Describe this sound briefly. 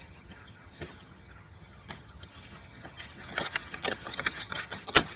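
Scissors slitting the packing tape along the seam of a cardboard box.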